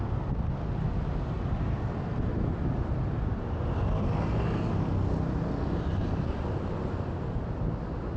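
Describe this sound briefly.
Busy city road traffic: a steady rumble of cars and motorbikes passing close by, with a few louder vehicles swelling up and fading.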